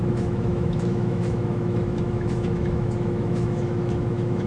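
Steady kitchen hum with one held tone, and scattered faint clicks from eating with a fork.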